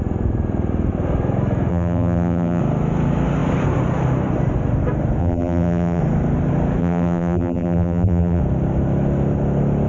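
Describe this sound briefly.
Royal Enfield Meteor 350's single-cylinder engine running steadily while riding on a highway, mixed with wind and road noise and the sound of passing trucks.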